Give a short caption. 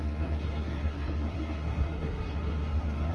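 Steady mechanical drone of running engines: an idling fire ladder truck close by, together with the ventilation fans run into the house, a low hum with faint steady whine tones over it.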